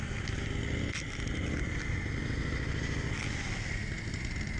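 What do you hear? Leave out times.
A motorcycle engine runs steadily at low speed as the bike is ridden slowly.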